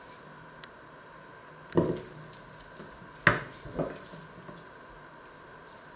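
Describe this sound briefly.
A steel carving fork and knife knocking and clacking against a wooden cutting board and counter while a meat roast is handled: about eight sharp knocks in small groups.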